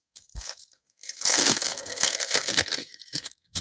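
Rustling and crinkling of plastic and paper as planner supplies and a sticker book are rummaged through and handled. The sound starts about half a second in, is loudest through the middle, and ends with a short crinkle.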